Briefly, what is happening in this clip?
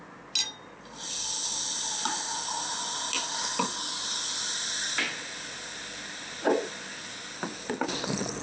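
Baking soda tipped into a glass of liquid, fizzing up into foam.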